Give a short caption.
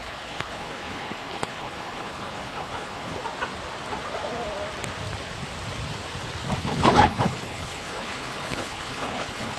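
Steady rain falling, with scattered drips.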